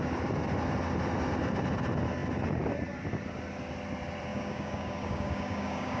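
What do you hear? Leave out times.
Speedboat outboard motor running at speed, with water rushing past the hull and wind on the microphone.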